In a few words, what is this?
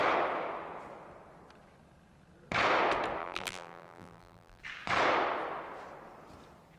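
gunshot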